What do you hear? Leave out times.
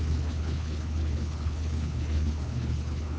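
Motorboat engine running at a steady cruise, a constant low drone, with the rushing wash of its wake.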